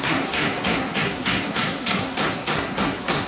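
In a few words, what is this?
power hammer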